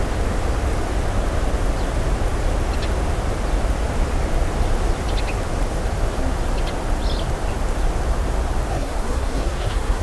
Garden at Sunnymeade, Four Crosses, Powys, Wales - Garden Ambience World Listening Day
Quiet background garden ambience with birdsong, wind in trees, light rain falling, cars on nearby road
18 July, 16:04